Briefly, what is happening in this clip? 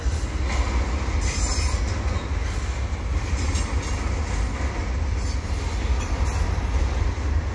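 Freight cars of a double-stack container train rolling past: a steady, continuous rumble of steel wheels on rail.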